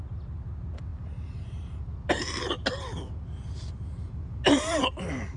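A person coughing twice, once about two seconds in and again louder near the end, over the steady low rumble of the truck's engine.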